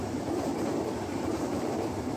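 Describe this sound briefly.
Frecciarossa 1000 high-speed electric train running through the station past the platform.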